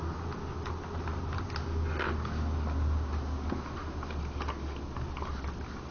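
Origami paper being handled and folded by hand: faint scattered rustles and small crisp clicks as the paper is creased, over a steady low hum.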